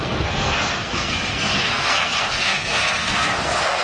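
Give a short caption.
Alpha Jet trainers' twin Larzac turbofan engines running on landing approach with gear down: a steady jet rush with a high whistle that slides down in pitch as each jet passes.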